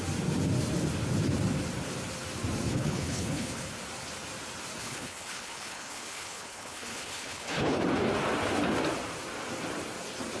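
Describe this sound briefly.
Steady rain hissing, with thunder.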